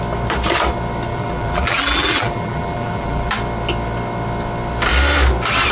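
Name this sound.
cordless drill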